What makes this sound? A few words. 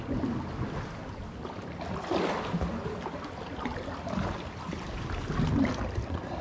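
kayak paddle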